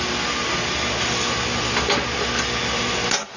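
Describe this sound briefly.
Steady fan-like machine hum in a small room.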